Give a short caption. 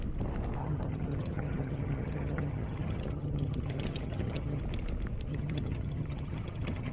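Mountain bike riding a dirt trail: wind buffeting the microphone with a steady low rumble of tyres on dirt, and scattered clicks and rattles as the bike goes over bumps.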